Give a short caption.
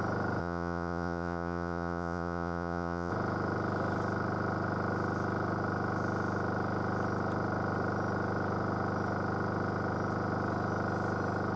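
Steady hum made of several fixed, unchanging tones over a faint hiss.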